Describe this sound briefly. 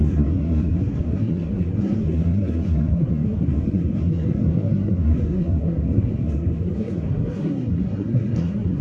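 BKM-60102 tram running along the track.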